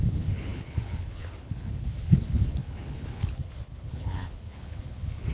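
Heifer making low, soft calls over her newborn calf, with a brief higher-pitched call about two-thirds of the way through.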